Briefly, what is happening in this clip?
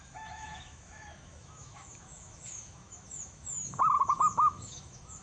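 Male zebra dove (perkutut) singing.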